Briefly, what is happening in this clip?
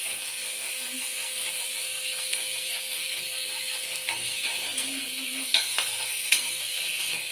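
Dried fish (shutki) frying in oil in a metal wok, sizzling steadily while a spatula stirs and scrapes it, with scattered sharp clicks of the spatula against the pan.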